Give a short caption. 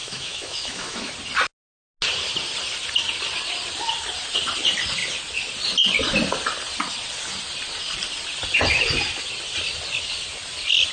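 A flock of young layer-type chicks peeping.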